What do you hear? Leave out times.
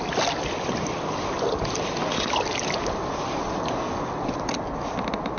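Kayak paddles dipping into calm water: splashes and drips with a few sharp knocks, over a steady hiss.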